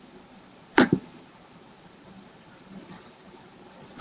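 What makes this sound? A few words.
computer mouse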